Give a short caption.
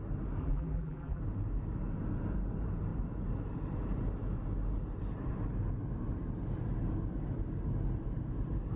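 Inside a moving car: steady low rumble of engine and tyre road noise while driving.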